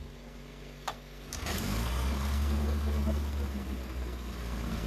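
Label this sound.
outboard motor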